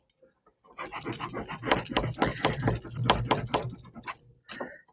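A blue crayon rubbed back and forth on a sheet of paper on a hard table, coloring in an area: a run of rapid strokes that pauses briefly about half a second in, resumes, and ends with a few last strokes.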